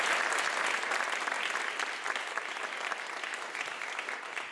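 Audience applauding: dense clapping that slowly thins toward the end.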